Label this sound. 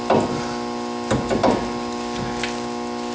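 metal parts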